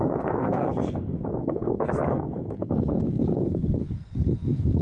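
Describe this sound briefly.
Outdoor wind noise on the microphone with rustling of leaves: an uneven noise that rises and falls.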